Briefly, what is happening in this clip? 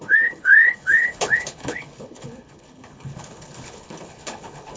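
Racing pigeons in a loft, wings flapping with a few sharp claps and soft cooing.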